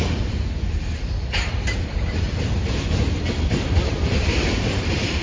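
Mixed freight train of covered hoppers and tank cars rolling past at speed: a loud, steady rumble of steel wheels on rail, broken by a few sharp clicks and knocks from the wheels.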